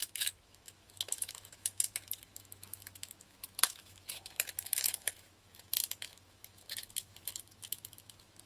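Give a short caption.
Small scissors snipping the edges of a thin plastic water bottle, cut into petals, to round off the corners: many short, irregular snips with brief pauses between them.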